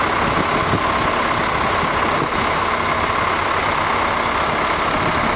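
Bridge girder launcher's drive machinery running steadily as it carries a concrete girder along its trusses: an even engine-like hum with a thin steady whine.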